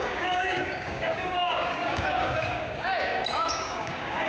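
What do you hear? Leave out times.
Basketball bouncing on a hardwood gym floor during a game, with spectators' and players' voices throughout, all echoing in a large gymnasium.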